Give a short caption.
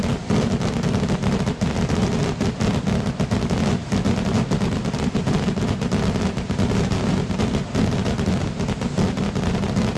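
A dense, unbroken barrage of sky rockets (voladores) bursting, the bangs following so closely that they merge into one continuous, steady din with no pause.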